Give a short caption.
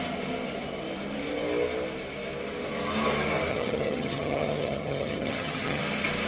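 Motor traffic passing on the road, mostly motorcycles. Several vehicles go by one after another, their engine pitch rising and falling as each passes, with a few sharp knocks in between.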